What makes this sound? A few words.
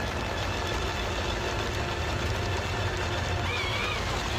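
drill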